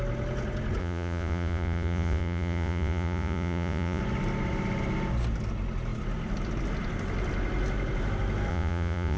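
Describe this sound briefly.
Fiat 80-90 DT tractor's four-cylinder diesel engine running steadily while driving, heard from inside the cab.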